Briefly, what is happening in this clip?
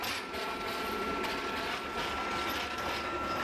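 ZSSK class 381 (Siemens Taurus) electric locomotive rolling slowly toward and past, with a steady high electrical whine and a lower hum.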